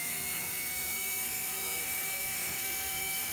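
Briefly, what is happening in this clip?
Small brushed DC motor running unloaded with a bare shaft, brought up to speed with a knob on its speed controller.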